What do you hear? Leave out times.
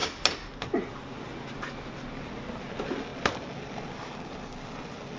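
A few sharp metallic clicks and knocks as a mass of pulled hard candy is lifted off a metal candy hook and handled on the worktable.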